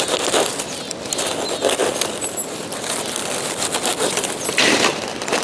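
Dry pine needles and forest litter rustling and crackling as chanterelle mushrooms are cut from the moss with a small knife, in short bursts: just after the start, about one and a half seconds in and again about four and a half seconds in.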